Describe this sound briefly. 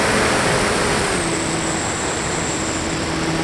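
Flyzone Beaver electric RC model plane's motor and propeller, heard from on board in flight: a steady hum that shifts in pitch with throttle over loud rushing airflow, with a high whine above.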